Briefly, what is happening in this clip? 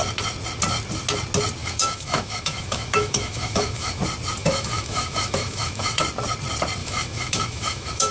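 Small dried anchovies dry-roasting in a frying pan with no oil, stirred continuously: a steady hiss with frequent sharp clicks and scrapes of the utensil against the pan.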